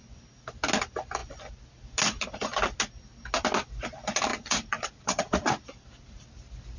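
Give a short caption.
Scattered clicks and taps of plastic makeup compacts and palettes being handled, opened and set down.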